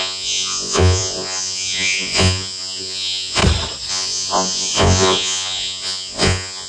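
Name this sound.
chopping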